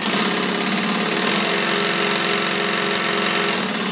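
Industrial sewing machine driven by a servo motor, running steadily as it stitches binding onto a canvas panel through a large binder attachment.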